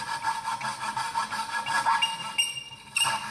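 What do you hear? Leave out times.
Coping saw sawing back and forth through a thin wooden board in quick rasping strokes.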